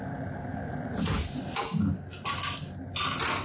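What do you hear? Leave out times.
Sheets of printer paper being handled and rustled on a wooden table.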